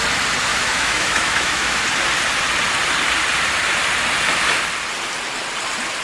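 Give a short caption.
Steady rushing hiss of a river flowing, with no distinct splashes or knocks, broken by two brief drop-outs where the shots change.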